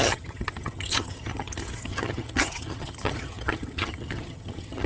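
Close-up mouth sounds of a person eating chicken biryani by hand. A loud wet burst comes as the handful of rice goes into the mouth, then chewing with many small irregular clicks.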